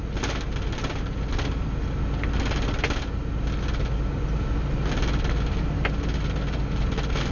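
Snowplow truck's engine droning steadily inside its cab while driving, with irregular light clicks and rattles throughout.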